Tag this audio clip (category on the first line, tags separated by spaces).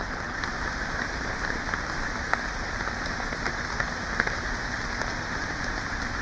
Soundscapes > Nature
sound-installation nature natural-soundscape modified-soundscape raspberry-pi alice-holt-forest Dendrophone artistic-intervention phenological-recording data-to-sound soundscape weather-data field-recording